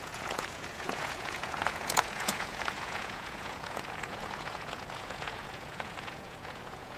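Bicycle tyres crunching and crackling over a loose gravel road, loudest about one and a half to two and a half seconds in as the loaded touring bikes pass, then fading away.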